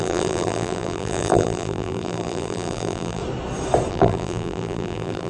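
Fruit being handled and set into a glass bowl: faint rubbing and three light knocks, one about one and a half seconds in and two close together near the end.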